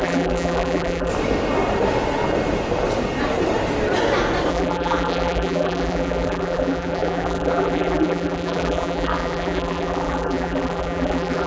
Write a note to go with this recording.
ideling at vienna airport, terminal A, waiting for departure, check-in hall ambience.